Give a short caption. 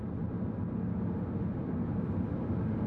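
Road noise inside a moving car's cabin.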